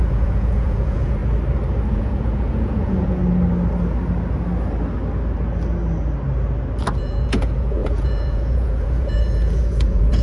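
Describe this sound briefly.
Steady low rumble of the Bentley Continental GTC's twin-turbo W12 idling.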